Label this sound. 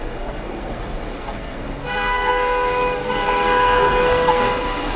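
car horn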